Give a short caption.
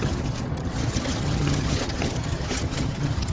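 Rustling and crackling of someone moving on foot through dry brush.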